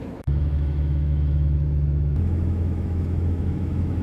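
A truck's diesel engine running steadily under way, heard from inside the cab as a loud, low drone. It starts abruptly about half a second in, and its tone shifts suddenly just past halfway.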